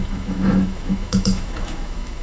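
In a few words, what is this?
computer mouse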